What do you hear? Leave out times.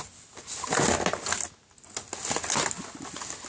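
Cardboard advent calendar being handled: rustling and crinkling.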